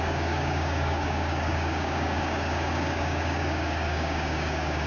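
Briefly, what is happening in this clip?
Heavy diesel engine of earthmoving machinery running steadily and loudly, with a dense mechanical clatter over a low engine hum.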